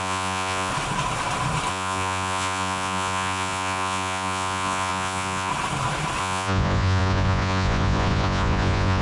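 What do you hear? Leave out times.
Steady rain falling.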